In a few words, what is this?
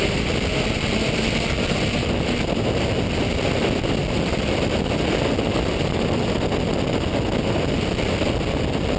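rally car engine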